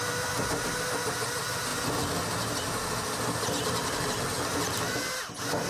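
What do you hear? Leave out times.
Bosch GSB 185-LI 18 V cordless drill/driver boring into wood with a 35 mm spade bit.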